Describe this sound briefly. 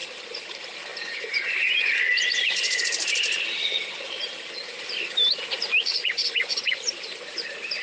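Steady rushing of water.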